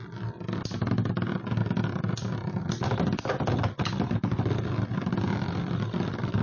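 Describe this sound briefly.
Two Beyblade Zero-G spinning tops, one a Shinobi Ifraid 230WD, whirring and grinding as they spin on a plastic stadium floor. Sharp clacks come several times as they collide.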